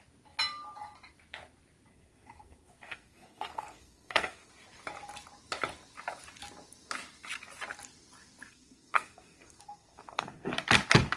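Metal spoon scooping cooked white beans out of a plastic container and tipping them into a ceramic bowl: scattered scrapes, clinks and soft plops, with a quick run of louder knocks near the end.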